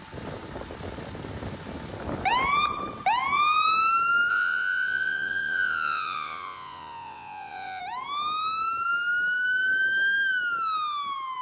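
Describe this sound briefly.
A 2006 Pierce Quantum fire engine's siren sounds on a wail setting.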